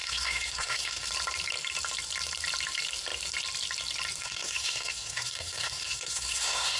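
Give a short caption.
Whole spices frying in hot oil in a pressure cooker, with a steady sizzle and many small crackles and pops.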